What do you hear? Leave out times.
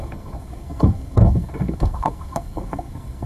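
Clunks and knocks on a bass boat's deck as the bow-mounted trolling motor is lifted and stowed on its bracket.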